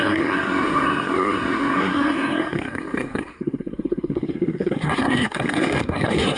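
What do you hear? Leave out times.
Sport ATV engines running hard at speed, with wind buffeting the helmet-mounted camera, over several short cuts; one stretch holds a steady high-revving engine note.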